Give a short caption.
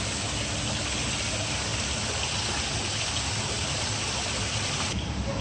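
Steady rush of a small artificial rock waterfall.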